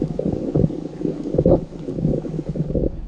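Muffled underwater sound picked up by a camera held below the surface: low rumbling with irregular soft knocks and thuds, dull and without any high end.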